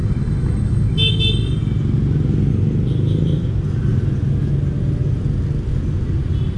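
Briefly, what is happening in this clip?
Steady low rumble of wind and road noise from a moving Tazer Mini electric kick scooter.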